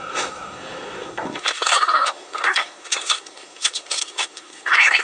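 Rapid sharp clicks and short wavering squeaks from handling a self-adhesive LED strip and pressing it onto an aluminium channel, busier from about a second in.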